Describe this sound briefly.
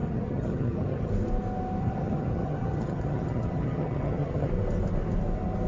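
Caterpillar 320D2 excavator's diesel engine and hydraulics running steadily under load as the bucket pushes through brush, heard from inside the cab.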